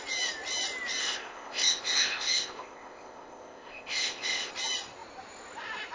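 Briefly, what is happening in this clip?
Tropical forest birds calling.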